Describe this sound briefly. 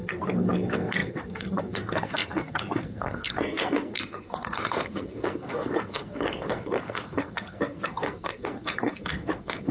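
Close-miked eating: dense crunching and chewing of dahi puri shells and raw green chilies.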